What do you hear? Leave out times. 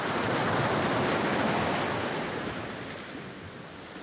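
Ocean surf.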